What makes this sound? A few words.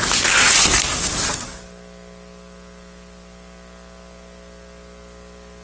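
paper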